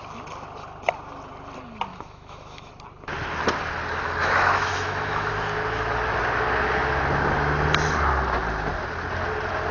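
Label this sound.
car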